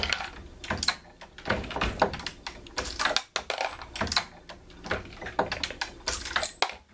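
RCBS Green Machine progressive reloading press being cycled by hand: a run of irregular metallic clicks and clacks from the press's linkage, ram and case plate.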